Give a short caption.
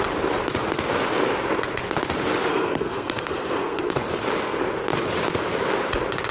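Fireworks display: aerial shells bursting in an irregular run of sharp bangs.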